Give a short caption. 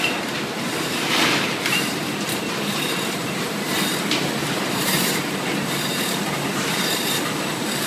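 Automatic milk-candy packaging machine running: a steady mechanical noise from its bowl feeder and chain conveyor.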